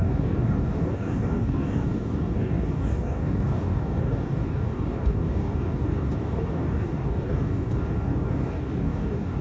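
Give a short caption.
Airliner cabin noise.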